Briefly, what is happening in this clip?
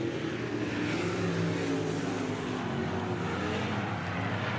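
A pack of street stock race cars running laps on a dirt oval, their engine notes rising and falling together as they go through the turns and down the straights.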